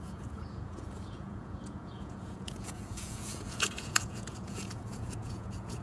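Fingers working the squeeze clips of a plastic wiring connector on a 42RE automatic transmission, giving small scattered plastic clicks and rubbing, with two sharper clicks in quick succession a little past the middle, over a low steady hum.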